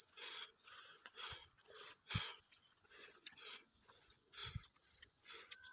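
High, steady chirring of insects in the trees, with faint footsteps on the path.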